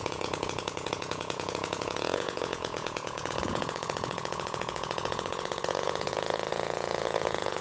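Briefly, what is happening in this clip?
Danarm Tornado two-stroke chainsaw.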